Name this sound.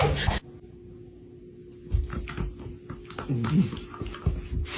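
dog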